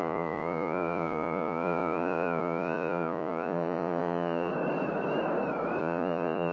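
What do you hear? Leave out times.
Thunderstorm: a steady rush of wind and rain.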